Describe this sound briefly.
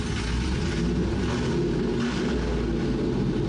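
Cammed 5.3-litre V8 of a Chevy Silverado running loud through freshly fitted long-tube headers with no exhaust pipe behind them.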